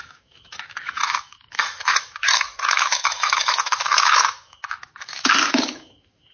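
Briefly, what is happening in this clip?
Plastic toy kitchen pieces being handled.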